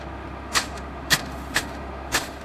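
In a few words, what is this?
tamping tool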